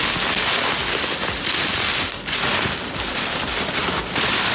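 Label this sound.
bubble wrap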